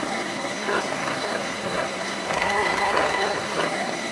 Electromagnetic field recorded inside a gsm antenna machinery. Communications are encrypted and impossible to decode only with a small recorder.
Court-St.-Étienne, Belgium, 16 March, 12:05